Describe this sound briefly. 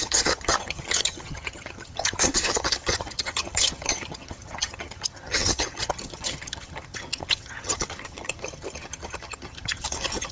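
A person eating close to a clip-on microphone: repeated crunching bites and chewing, with sharp crunches spread throughout. The food is glazed seafood and carved cucumber garnish.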